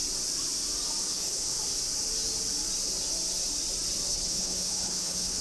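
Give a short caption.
Steady high-pitched chorus of insects from the wooded bank.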